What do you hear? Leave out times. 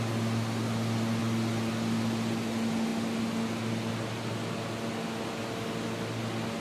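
R160 subway train running past along the platform: a steady low hum with rail and wheel noise.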